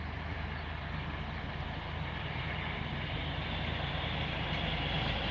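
SU45 diesel locomotive running as it rolls in hauling passenger coaches, a steady low engine drone that grows gradually louder as the locomotive draws near.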